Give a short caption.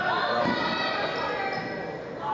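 Basketball game in a gymnasium: the ball bouncing on the hardwood floor and players' sneakers on the court, with voices calling and shouting throughout, echoing in the large hall.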